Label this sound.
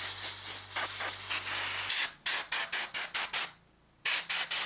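air spray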